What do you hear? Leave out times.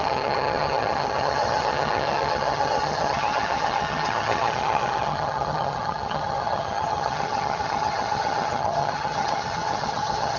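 Electric motors and gears of a scale RC excavator working as it digs and swings its bucket over a dump truck: a steady motor whine with small shifts in pitch as the arm moves.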